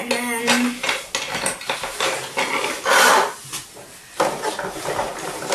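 Hard white plastic parts of a Rapiro robot kit being handled and set down on a wooden table: light clicks and knocks, with a louder rustle about three seconds in.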